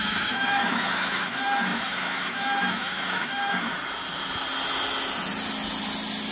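A Makita trim router on a Shapeoko CNC runs at speed with a high whine while its bit mills holes into an MDF waste board. Short tones repeat about once a second as the machine works from cut to cut.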